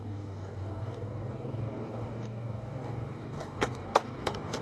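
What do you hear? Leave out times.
Small metal engine parts and hand tools clicking and clinking during hand assembly of a Yamaha Crypton motorcycle engine's cylinder head. There are scattered light clicks early on.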